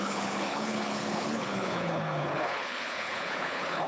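Pulling vehicle's engine running hard at full throttle down the track: a loud, dense exhaust noise whose pitch drops about two and a half seconds in.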